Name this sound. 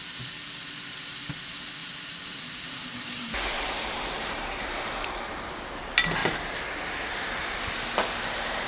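air hiss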